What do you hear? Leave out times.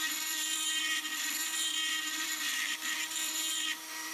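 Dremel rotary tool with a pink grinding stone running against the metal horn body.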